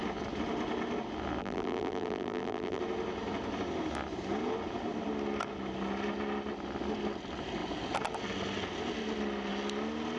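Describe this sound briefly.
Formula Vee's air-cooled Volkswagen flat-four engine heard from the cockpit at low revs.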